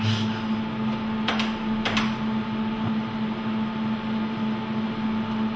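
Steady electrical hum of running equipment with a faint higher whine above it. Two brief soft noises come about one and a half and two seconds in.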